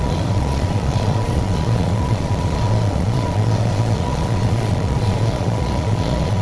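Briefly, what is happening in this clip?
Industrial glove-washing machinery running.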